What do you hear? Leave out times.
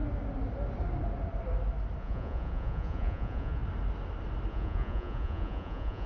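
Subway train running, a steady low rumble.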